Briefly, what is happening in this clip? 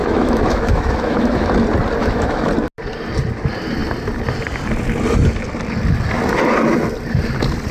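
Wind rushing over an action camera's microphone on a moving electric mountain bike.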